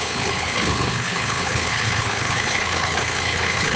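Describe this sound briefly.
Corded power saw cutting through the fibreglass-covered plywood hull of a boat, running steadily with a high whine that wavers.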